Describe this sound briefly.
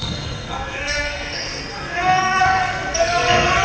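Basketball game on a hardwood gym floor: a ball dribbling, sneakers squeaking.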